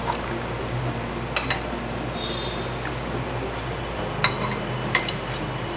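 Steel ladle clinking a few times against a glass mixing bowl while scooping a thick milky mixture, light separate clicks over a low steady hum.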